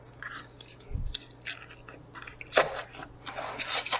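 A paperboard carton of heavy cream being pried and torn open by hand: a series of short papery tearing and crinkling sounds, loudest about three seconds in, with a soft low thump a little after one second.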